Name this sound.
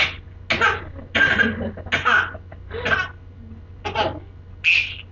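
baby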